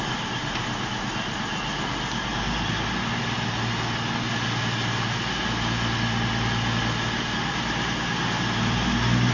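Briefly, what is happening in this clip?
Diesel engines of a Voyager diesel multiple unit drawing into a station.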